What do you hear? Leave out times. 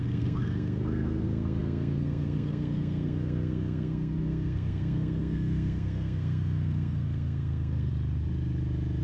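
A 2003 Harley-Davidson Road King's fuel-injected Twin Cam 88 V-twin engine and exhaust under way.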